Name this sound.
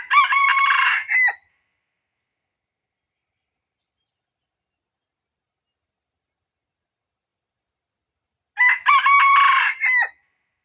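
rooster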